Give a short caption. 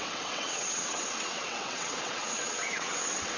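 Insect chorus of the rainforest.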